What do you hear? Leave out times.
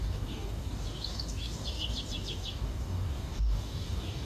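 Songbirds singing: repeated short phrases with fast trills, over a steady low background rumble.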